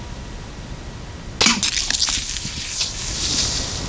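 A sharp crack about one and a half seconds in as a shaken can of carbonated soda is shot and bursts. The pressurised soda then sprays out with a hiss for about two seconds, with a few small clicks and rattles.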